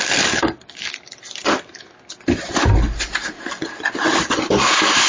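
Unpacking noises: a plastic zip bag crinkling as it is handled, a dull thump about two and a half seconds in, then about a second of steady scraping as the packing foam rubs against the cardboard box near the end.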